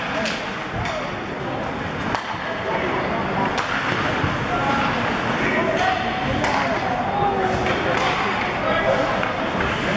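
Live ice hockey play in an arena: a steady wash of crowd and player voices with several sharp clacks of sticks and puck, the loudest about two seconds in.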